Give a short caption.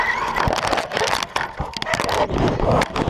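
RC car driving fast on asphalt, its motor whining and rising and falling in pitch with the throttle.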